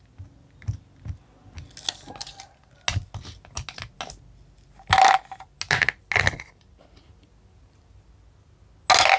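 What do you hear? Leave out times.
Scattered sharp clicks and clacks of small hard candies and a plastic spoon against a plastic plate and bottle, a few of them much louder than the rest.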